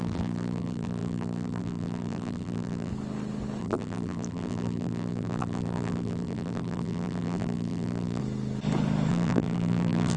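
A machine's engine running steadily with a low hum, growing louder about nine seconds in. A few sharp clicks sound over it.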